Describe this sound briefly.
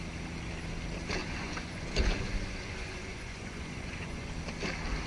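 Eight-oared rowing shell underway at a low stroke rate.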